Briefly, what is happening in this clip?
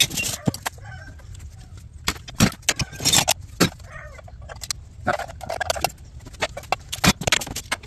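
Irregular clinks, clicks and clatters of small metal scrap parts and wire being handled, cut and tossed into plastic tubs, with short quiet gaps between.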